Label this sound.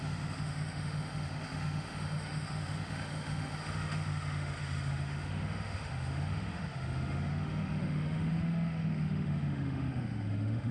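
car engine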